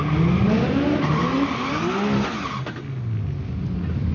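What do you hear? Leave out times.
Twin-turbo VR38 V6, stroked to 4.1 L, in a Toyota 86 drag car.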